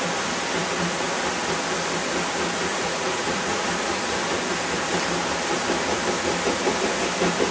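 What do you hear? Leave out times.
A rushing stream, with the exhaust beats of an approaching narrow-gauge steam locomotive hauling a goods train rising over it.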